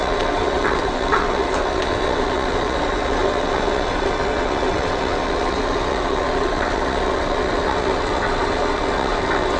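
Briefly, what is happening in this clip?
Steady drone of heavy industrial machinery on an offshore oil rig: a constant rumble with several steady tones on top and a few faint clicks.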